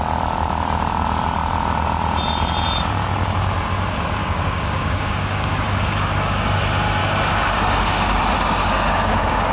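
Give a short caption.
Boeing 737-800's CFM56 jet engines at taxi power, heard from afar as a steady rumble.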